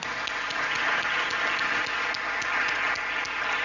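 Audience applauding; the clapping sets in suddenly and keeps up evenly.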